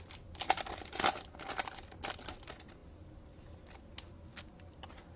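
Trading-card pack wrapper crinkling as it is opened, a dense run of crinkles for about three seconds. Then come a few light clicks as the cards are handled.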